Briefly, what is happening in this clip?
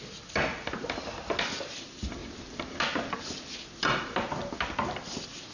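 Food-preparation handling noise: irregular clicks, taps and rustles of gloved hands shredding boiled chicken and working dough over plates and a board.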